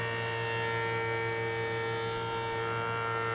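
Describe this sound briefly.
Grizzly jointer starting up and running with a steady hum, its cutterhead planing a hard maple board in three passes. The first, longest pass is the face of the board and the later two are its edge against the fence, each a rough cutting noise over the motor.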